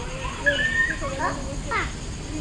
Tsingy de Bemaraha Strict Nature Reserve, Madagaskar - kids playing near Tsingy de Bemaraha Strict Nature Reserve
kids playing near Tsingy de Bemaraha Strict Nature Reserve
Province de Mahajanga, Madagascar, 5 February 2006